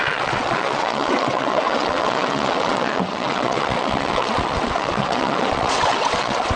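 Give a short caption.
Steady rush of river water around a flat-bottomed wooden boat, with wind gusting on the microphone.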